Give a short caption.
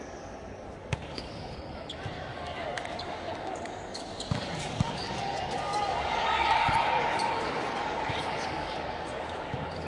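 Indoor volleyball court sound between rallies: a volleyball bouncing on the court floor in scattered sharp knocks, short high squeaks of shoes on the court, and a murmur of players' and spectators' voices.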